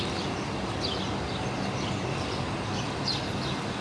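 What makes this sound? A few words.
footsteps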